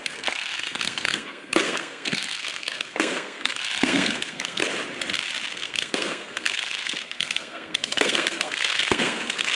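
Combined Roman candle battery of 15 tubes firing continuously: a rapid, uneven run of launch thumps and pops over a steady hiss from the brocade-tailed stars.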